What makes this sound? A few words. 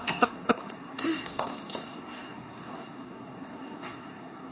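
squeaky toy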